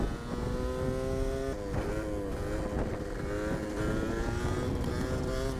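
Yamaha DT 125's two-stroke single-cylinder engine held at high revs through a wheelie, its pitch dipping and rising a little as the throttle is worked, with wind noise on the microphone.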